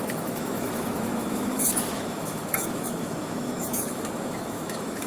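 Steady outdoor background hiss with a faint low hum, broken by a few short, high-pitched squeaks or ticks, the clearest about one and a half, two and a half and three and a half seconds in.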